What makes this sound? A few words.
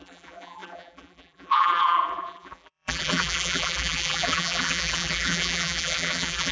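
dog, water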